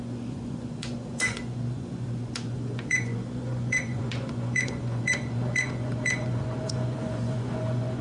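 Oven touch control panel beeping as its buttons are pressed: a few sharp taps, then six short beeps about half a second apart as the bake temperature is stepped up from 350 to 375 degrees. A low steady hum runs underneath.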